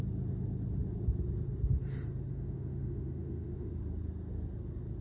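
Low, steady rumble of distant diesel locomotives hauling a loaded coal train up a steep grade, with two dull thumps about a second in.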